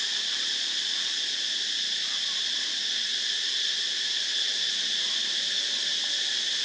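Steady chorus of forest insects, a continuous high buzzing drone that holds an even pitch and level throughout.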